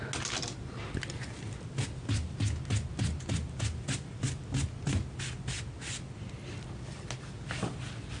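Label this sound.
trading cards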